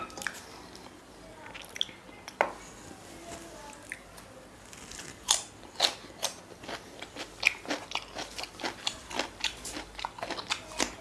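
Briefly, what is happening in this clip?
Close-miked mouth sounds of a person eating mutton curry with luchi by hand.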